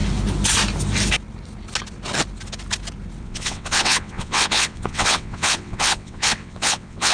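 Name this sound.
hand sanding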